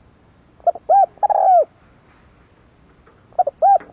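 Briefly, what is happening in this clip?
Spotted dove cooing.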